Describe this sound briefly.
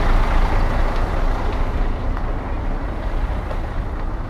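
Diesel engine of a tractor-trailer truck running at low revs while the rig reverses slowly, heard through the open cab door.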